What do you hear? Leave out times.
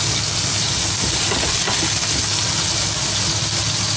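Beef steak sizzling steadily in oil in a nonstick frying pan.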